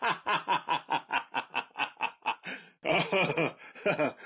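A man laughing: a long run of quick, even chuckles, about five a second, then a louder burst of laughter about three seconds in.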